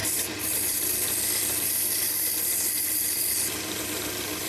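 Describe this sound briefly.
Metal lathe running steadily with a hum and whine while abrasive paper is held against the spinning wooden pepper grinder body.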